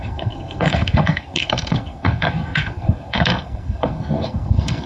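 Irregular light taps and clicks of small plastic toy figures being handled and set down on a tabletop, several a second and busiest in the first three and a half seconds, thinning out near the end.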